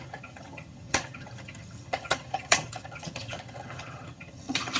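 A few scattered light clicks and taps on a soldering workbench, over a faint steady low hum. The sharpest tick comes nearly three seconds in, and a small cluster of taps follows near the end.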